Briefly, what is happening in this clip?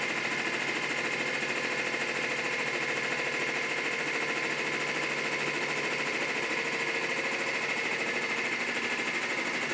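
Hydraulic press pump motor running steadily under load.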